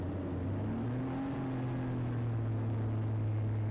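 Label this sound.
outboard motor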